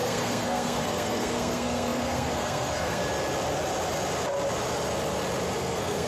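Ship's engine-room machinery running: the diesel engines and generator sets make a loud, steady din with faint constant hums through it.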